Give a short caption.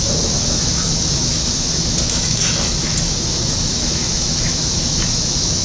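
Small dogs play-wrestling over a plush toy.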